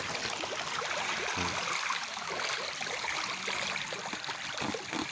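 Steady splashing and trickling water: a crowd of tilapia churning at the surface of a floating fish cage, expecting their feed.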